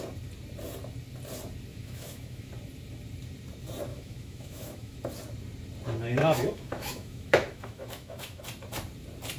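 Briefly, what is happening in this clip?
Chef's knife chopping celery on a plastic cutting board.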